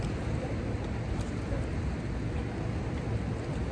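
Steady rushing noise of river water flowing out below a hydroelectric dam, a constant low rumble with hiss over it.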